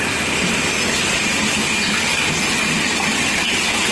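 Water gushing steadily from an inlet pipe into a concrete fish-rearing tank, splashing onto the water surface. The pipe carries river water pumped up to feed the tank.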